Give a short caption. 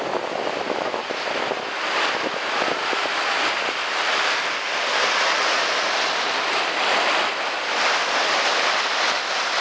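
Small waves breaking and washing up onto a sandy beach: a steady surf hiss that gently swells and eases, with wind.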